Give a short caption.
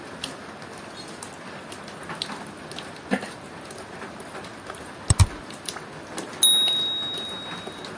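Light rain pattering, with scattered drips.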